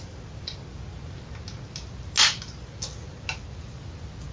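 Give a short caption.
Scattered light clicks and taps.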